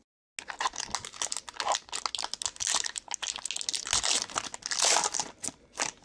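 A football trading card pack's wrapper being crinkled and torn open by hand: a dense run of crackling that starts about half a second in, with the loudest tear about five seconds in.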